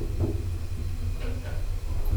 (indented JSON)
{
  "title": "lippstadt, lippischer hof, elevator - lippstadt, lippischer hof, elevator 03",
  "date": "2009-09-29 19:12:00",
  "description": "the fascinating and spooky sound of a hotel elevator driving down\nsoundmap nrw - social ambiences and topographic field recordings2",
  "latitude": "51.68",
  "longitude": "8.34",
  "altitude": "79",
  "timezone": "Europe/Berlin"
}